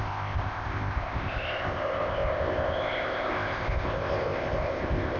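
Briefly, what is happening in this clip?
Business jet's turbofan engines at takeoff power as it rolls down the runway.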